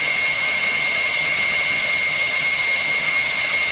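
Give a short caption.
Jet-powered semi truck's jet engine running with a loud, steady high-pitched whine, its pitch lifting and wavering slightly now and then.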